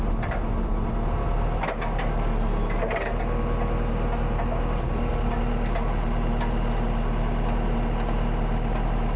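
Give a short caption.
JCB backhoe loader's diesel engine running steadily under load, heard from inside the operator's cab as the backhoe arm is worked.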